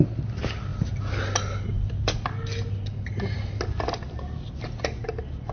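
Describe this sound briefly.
Scattered light clicks and clatter of pliers working against a plastic radiator cooling-fan shroud and fan-motor mount, over a faint steady low hum.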